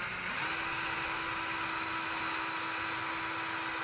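Bosch NanoBlade cordless mini chainsaw running steadily while its small chain saws through a brick. It makes a thin, steady whine over a gritty hiss, and the whine steps up in pitch about half a second in.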